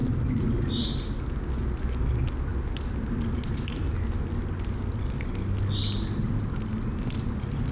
Muzej norosti, Museum des Wahnsinns, courtyard, Trate, Slovenia - rain, frontside